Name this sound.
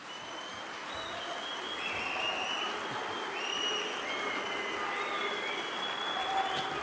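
applause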